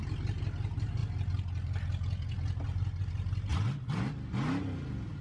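Ford 302 small-block V8 in a 1973 Mustang idling straight piped, its exhaust cut off so it dumps out of short down pipes right behind the manifolds, very loud. About three and a half seconds in it revs briefly, rising and falling in pitch.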